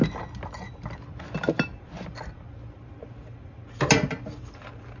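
Metal parts and tools clinking and knocking against each other and the bench as a chainsaw is handled during reassembly. The clinks come in scattered groups, the loudest about three and a half seconds in, over a low steady hum.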